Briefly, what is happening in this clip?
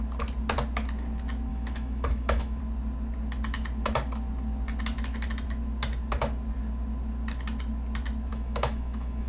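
Computer keyboard keystrokes: irregular single clicks and short runs of key presses, with pauses between, over a steady low hum.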